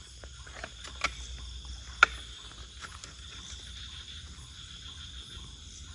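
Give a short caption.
Steady high chirring of night insects, with scattered short sharp clicks and ticks through it.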